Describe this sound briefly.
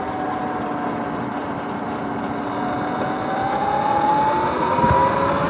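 Sur-Ron X electric dirt bike's motor whining as it rides.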